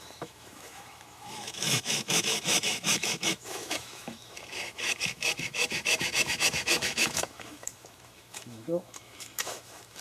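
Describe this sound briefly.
A coarse-toothed folding saw cutting through a hard wooden staff pole to shorten it, in quick back-and-forth strokes.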